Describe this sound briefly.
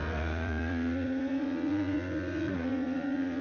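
Yamaha R1 sportbike's crossplane inline-four engine under hard riding on a race track.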